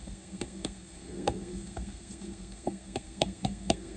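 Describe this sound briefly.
Stylus tip tapping on an iPad's glass screen.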